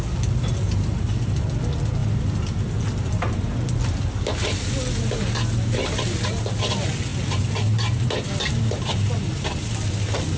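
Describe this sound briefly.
Metal wok spatula scraping and clanking against a wok as egg and wide rice noodles for pad see ew are stir-fried, with many short scrapes over steady sizzling. Under it runs the steady low rumble of a high gas flame.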